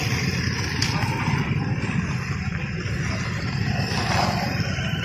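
Engines of a convoy of motorcycles and scooters running along together, a steady low engine drone.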